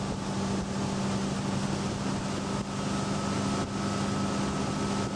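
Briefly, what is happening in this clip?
Ski tow boat's engine running steadily at towing speed, heard from aboard, with water rushing past the hull and wind on the microphone.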